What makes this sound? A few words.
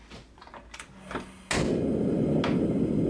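gas burner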